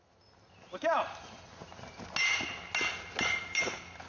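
Four sharp metallic clangs, each with a brief ringing tone, about half a second apart: hand-held weapons striking each other in a staged fight. A short shout falls in pitch about a second in.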